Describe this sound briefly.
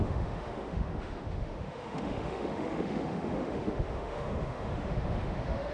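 Small sea waves breaking and washing up a pebble beach.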